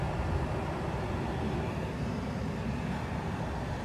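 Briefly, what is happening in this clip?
Chevrolet Z71 pickup's 5.3-litre V8 running steadily, heard from inside the cab as a low, even rumble.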